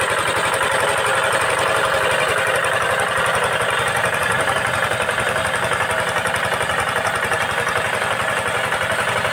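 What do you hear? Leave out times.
Two-wheel hand tractor's single-cylinder diesel engine running steadily under load while it drags a levelling harrow through dry soil.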